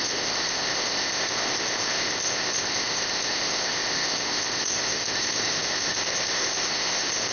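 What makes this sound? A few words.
insects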